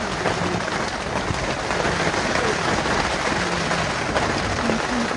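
Steady hiss of rain falling, with faint voices talking in the background.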